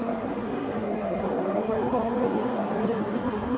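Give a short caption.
A steady low hum with a faint held tone.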